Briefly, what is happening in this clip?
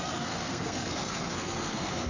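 Several farm tractors' diesel engines running together under load as they tow a loaded trolley through deep mud, a steady running note that shifts a little in pitch as they pull.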